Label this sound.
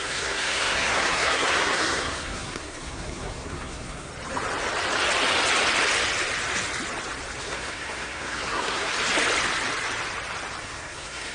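waves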